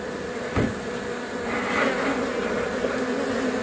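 Swarm of Africanized honeybees buzzing in a steady hum as it crowds over the entrance of a wooden Langstroth hive box and moves inside, settling into its new hive.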